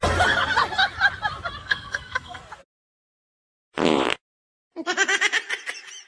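A person laughing in short bursts, then after a pause a single brief cry about four seconds in, followed by rapid, pulsing laughter again from about five seconds.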